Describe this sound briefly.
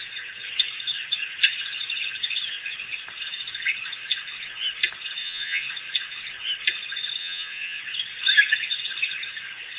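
African wild dogs twittering while feeding at a kill.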